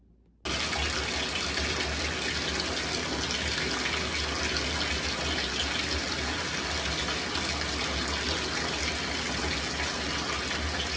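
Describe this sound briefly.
Bathtub faucet running, water pouring from the spout into the tub in a steady stream.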